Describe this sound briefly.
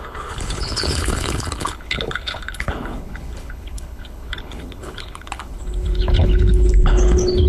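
Glass bottles clinking and liquid sloshing and pouring.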